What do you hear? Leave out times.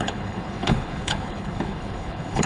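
Irregular light metallic clicks and taps of a hand tool on the brake hose fittings as they are tightened.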